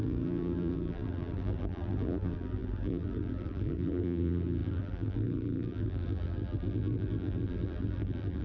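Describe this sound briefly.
Dirt bike engine running close to the microphone, its revs rising and falling continually with the throttle while riding along a trail.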